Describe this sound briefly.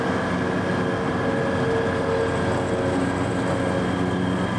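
White 195 Workhorse tractor's 8.3-litre Cummins diesel working steadily under load as it pulls a running PTO-driven forage harvester chopping alfalfa into a forage wagon.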